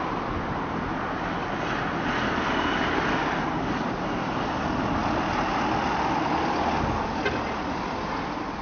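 Steady street-traffic noise as a Tosaden streetcar rolls slowly along the tracks toward the stop, with one sharp click about three quarters of the way through. Wind on the microphone.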